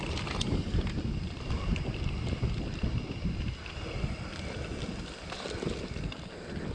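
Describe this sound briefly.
Wind buffeting an action camera's microphone as a mountain bike rolls down a rough dirt trail, with rattles and knocks from the bike over bumps.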